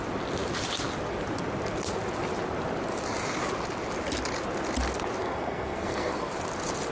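A handful of sharp, irregular clicks and small crunches, the loudest about two seconds in and a close pair about five seconds in, over a steady faint outdoor hiss.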